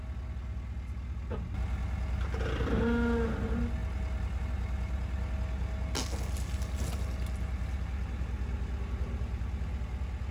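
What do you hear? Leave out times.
Ford F-350 Super Duty pickup's engine idling steadily as its tyre crushes plastic objects on concrete.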